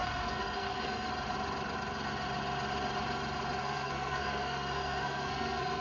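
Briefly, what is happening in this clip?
Electric ATV winch running steadily with a constant pitched hum, its motor and gears slowly reeling in steel cable.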